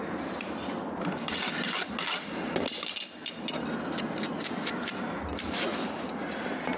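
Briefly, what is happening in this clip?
Farrier's rasp filing the wall of a horse's hoof in several runs of quick strokes, dressing off the flares.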